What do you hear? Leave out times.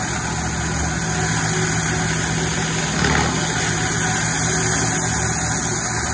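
Pressure washer running steadily, with the constant hiss of a flat rotary surface cleaner spraying water onto wet limestone paving.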